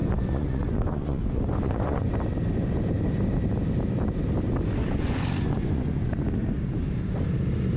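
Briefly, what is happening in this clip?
Indian Scout Sixty's V-twin engine running under way, its pitch rising and falling with the throttle.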